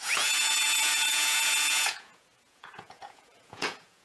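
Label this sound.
cordless drill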